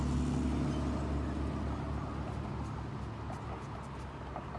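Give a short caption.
Motor vehicle traffic.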